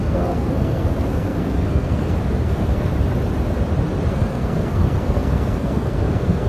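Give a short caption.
Steady, loud roar of the Niagara River rapids rushing toward the falls, with faint voices of people nearby.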